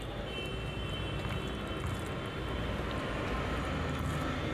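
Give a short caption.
Hand-eating sounds: rice and chicken curry being mixed by hand on a steel plate, with a few sharp clicks.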